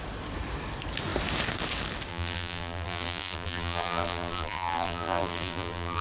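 Close-up eating sounds of biting into and chewing fresh strawberries: soft wet bites, mouth clicks and crunches, with a few louder bites spread through.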